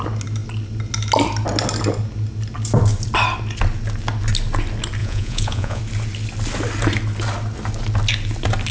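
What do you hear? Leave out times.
Close-miked eating sounds.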